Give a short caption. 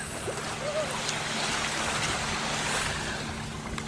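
Wind rushing on the microphone with lapping water and a steady low hum underneath.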